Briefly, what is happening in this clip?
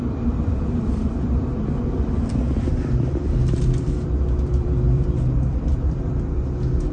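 Steady low hum of a passenger ferry's onboard machinery and ventilation heard inside a small cabin, with faint steady tones.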